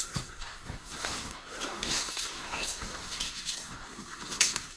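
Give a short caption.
Caving rope gear being handled: metal carabiners clinking and clicking against each other and the rope.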